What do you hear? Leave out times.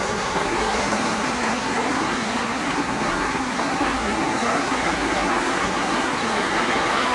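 Dennis fire engines moving off with sirens and horns sounding over their diesel engines, a loud continuous din.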